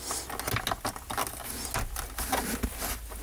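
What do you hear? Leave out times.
Scattered light plastic clicks and taps from a hand pressing the USB hub adapter plate and console trim into place in the center console cubby.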